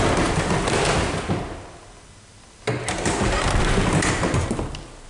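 Knocks and thuds in a room, fading to a hush about one and a half seconds in. A sudden thud about two and a half seconds in starts a second run of knocks, with another sharp thud near the end.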